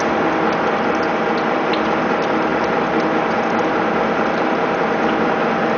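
Gleason hypoid gear generator running, its bladed cutter head cutting the teeth of a steel spiral bevel gear under cutting oil: a steady mechanical whir carrying a hum of several steady tones, with scattered light ticks.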